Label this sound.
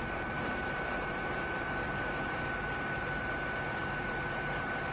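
diesel train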